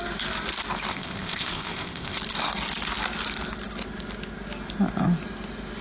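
Light metallic clicks and clinks as a key ring and keys are worked around a padlock in the hands, with faint crinkling of bubble wrap.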